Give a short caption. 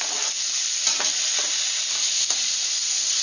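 Chopped tomato tipped into onions frying in hot oil in a kadhai.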